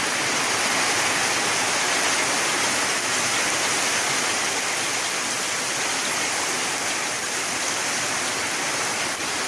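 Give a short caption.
Steady rain falling on a grassy field and trees: a dense, even hiss that swells and eases a little.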